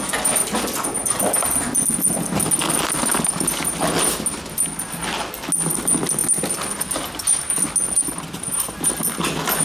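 Small dogs (Brussels griffons, an affenpinscher and a chihuahua) running about in a chase, with yips and whimpers amid irregular scuffling noises that come and go.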